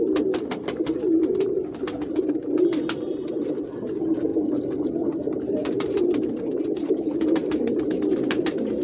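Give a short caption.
A flock of domestic high-flyer pigeons cooing together in a loft: a steady, unbroken chorus of overlapping low coos.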